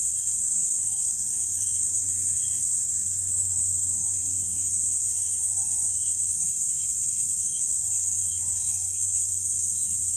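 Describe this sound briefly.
Steady, high-pitched insect chorus.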